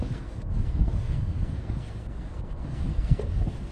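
Wind buffeting a phone's microphone outdoors: an uneven low rumble.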